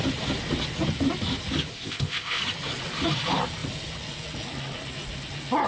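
Aboard a boat at sea: a steady low engine hum under a constant hiss of wind and water, with a few brief splashes.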